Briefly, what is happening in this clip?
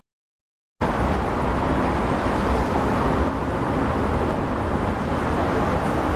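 Steady airport apron ambience: a constant rumble of engines and ground-vehicle traffic.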